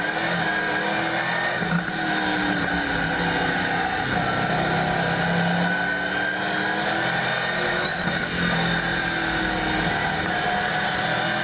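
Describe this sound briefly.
Chevrolet Camaro race car's ZZ4 small-block V8 running hard, heard from inside the stripped cockpit, its pitch rising and falling again and again as the driver accelerates, changes gear and lifts for corners.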